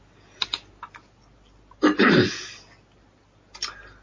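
A man clears his throat once, about two seconds in, with a few sharp clicks before and after it.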